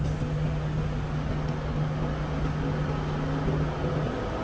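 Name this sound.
machine hum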